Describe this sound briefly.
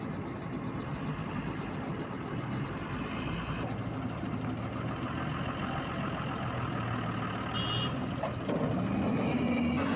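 Diesel engine of a Hyundai 215L crawler excavator running under load.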